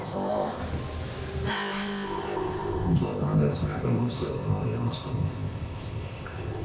Yerevan, Arménie - Hotel receptionist
The One Way hostel is a cheap and extremely friendly hostel, in the center of Erevan called Kentron, only five minutes to walk to the Republic square. It’s good for backpackers. During this late evening, a concert is occurring on Charles Aznavour square. The friendly receptionist is explaining the day to the substitute doing the night.